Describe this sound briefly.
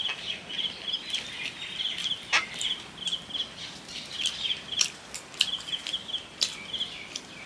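Eating panta bhat by hand from a steel plate: fingers working the watery rice, chewing, and short clicks against the metal, a few of them sharper.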